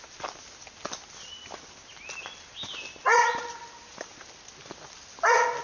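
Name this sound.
dog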